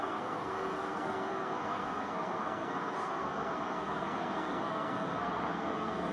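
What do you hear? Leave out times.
ScotRail High Speed Train (InterCity 125) with Class 43 diesel power cars passing slowly, engines running and wheels clicking over rail joints and pointwork.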